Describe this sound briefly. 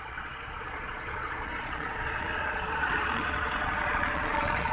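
Massey Ferguson 385 tractor's diesel engine running steadily as it pulls a rotavator through a flooded field, with water and mud churning.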